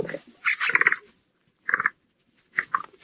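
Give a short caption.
A run of short, sharp sounds.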